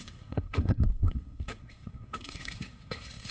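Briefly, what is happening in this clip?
Blade of a long-handled pole pruning tool chopping into oil palm frond bases.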